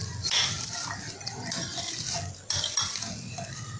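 Diced apple sliding out of a tipped glass bowl into another glass bowl, a metal spoon scraping the pieces out and clinking against the glass several times.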